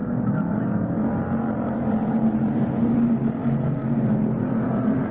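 A pack of street stock race cars' V8 engines running hard on the dirt oval, several engines overlapping with wavering pitch. The sound swells as the cars come down the near straight past the grandstand.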